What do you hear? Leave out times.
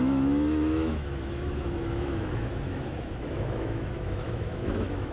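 Engine of a ridden off-road machine revving up and dropping back again and again as the throttle is worked.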